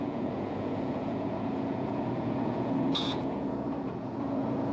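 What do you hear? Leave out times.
Mercedes-Benz Citaro city bus's rear-mounted OM 457 hLA six-cylinder diesel idling at standstill, a steady hum heard from behind the bus.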